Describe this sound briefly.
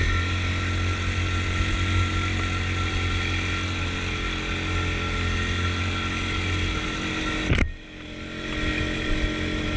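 Snowmobile engine running under way, its speed rising and falling with the throttle.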